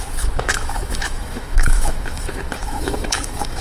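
A man chewing a mouthful of food close to a clip-on microphone: irregular wet mouth clicks and smacks, with a louder click and low thump a little under two seconds in and another sharp click a little past three seconds.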